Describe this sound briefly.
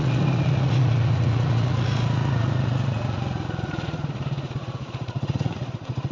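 Motorcycle engine running steadily under way.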